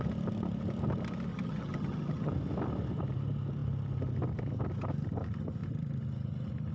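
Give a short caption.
Small underbone motorcycle engine running while riding a rough dirt track.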